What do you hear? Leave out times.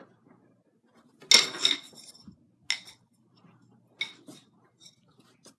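A series of sharp clicks and clinking knocks of hard objects.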